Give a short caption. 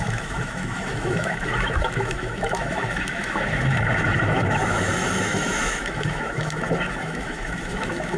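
Scuba diver breathing through a regulator underwater, in a slow cycle of breaths: a brief hiss on each inhale and a gurgling rush of exhaust bubbles on each exhale.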